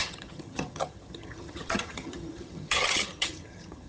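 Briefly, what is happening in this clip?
Metal draw latches on a hard carrying case clicking open: a few sharp clicks.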